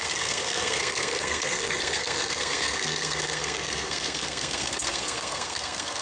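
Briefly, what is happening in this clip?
Garden-railway model locomotive running along the track with its train of small wagons: a steady mechanical hum and rattle of motor, wheels and wagons on the rails.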